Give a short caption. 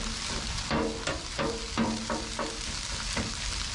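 Rice and vegetables sizzling on a Blackstone flat-top griddle's steel cooktop.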